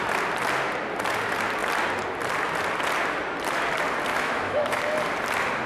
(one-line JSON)
{"title": "Cergy, France - Audience before a show [cergy]", "date": "2014-09-12 15:56:00", "description": "Amphithéâtre.Festival \"Cergy Soit!\" 2014 .avant un spectacle, le public\ns'impatiente .\nAmphitheater.During Festival \"Cergy Soit!\" 2014.Audience Before a show.", "latitude": "49.04", "longitude": "2.08", "altitude": "49", "timezone": "Europe/Paris"}